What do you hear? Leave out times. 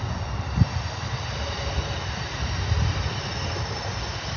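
Low, steady rumble of diesel-electric freight locomotives (a KCS ES44AC leading a CP AC4400CW) approaching from well down the track.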